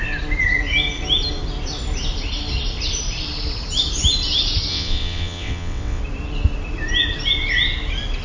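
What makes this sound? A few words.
bird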